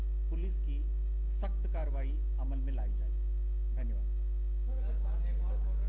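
Loud, steady electrical mains hum at about 50 Hz with a row of overtones, picked up in the press-conference microphone recording and drowning out everything else.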